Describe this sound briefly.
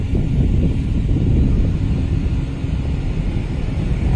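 Steady low rumble of a berthing car ferry's engines, with wind buffeting the microphone.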